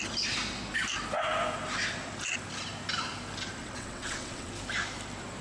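A series of short, sharp animal calls, most of them in the first three seconds and fewer and fainter after that.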